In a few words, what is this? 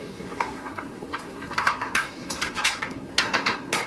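metal clatter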